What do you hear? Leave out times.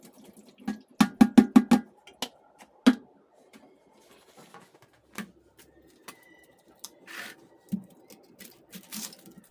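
Water splashing and dripping in a stainless-steel sink as things are rinsed, with scattered knocks and clatter of bowls and a metal tray.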